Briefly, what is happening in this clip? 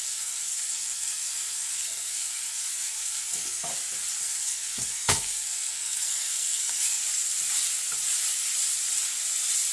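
Chicken sausage pieces and sliced onion sizzling steadily in oil in a frying pan as they brown, stirred with a wooden spoon.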